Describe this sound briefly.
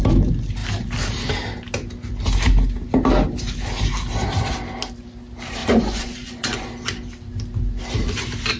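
Piston ring being spread and worked into its groove on an engine piston by gloved hands: scattered light metal clicks amid soft scraping and glove rustling.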